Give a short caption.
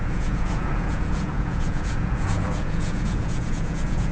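Chef's knife slicing thin strips through a firm honeydew melon wedge on a wooden cutting board, with soft repeated scratching strokes of the blade. A steady low hum runs underneath.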